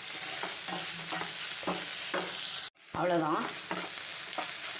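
Egg fry (crumbled, masala-spiced fried egg) being stirred and scraped with a spatula in a non-stick pan, sizzling in oil, with repeated short scraping strokes. The sound drops out briefly about three seconds in.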